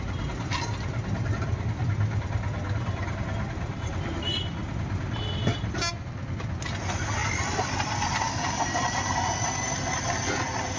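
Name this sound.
blender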